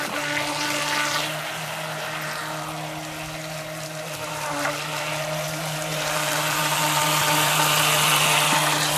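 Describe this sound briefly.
Radio-controlled model boats running fast on a pond.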